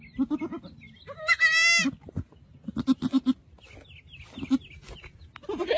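Young goat kid bleating: one loud, quavering bleat about a second in, among shorter, softer sounds.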